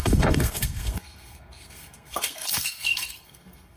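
A loud crash of something breaking, a dense clatter of impacts lasting about a second, followed by a few faint clicks.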